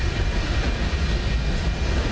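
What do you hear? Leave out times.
Train passing by: a steady, heavy rumble with most of its energy low down.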